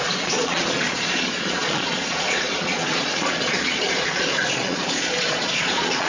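Water running steadily from the bathtub tap into the tub.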